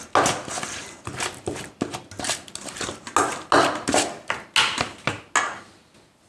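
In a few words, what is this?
spoon and bowl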